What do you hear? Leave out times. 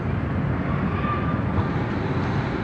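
Steady outdoor city background noise: a continuous rumble of distant vehicle traffic with a faint low hum underneath.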